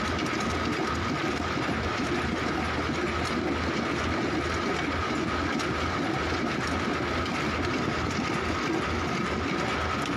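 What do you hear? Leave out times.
Massey tractor running with its PTO-driven post hole digger auger drilling into hard, stony soil: a steady mechanical din with a high whine over a fast rattle.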